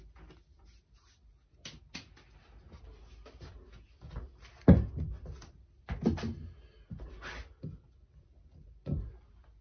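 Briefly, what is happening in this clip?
Scattered clicks and knocks of objects being handled in a small room.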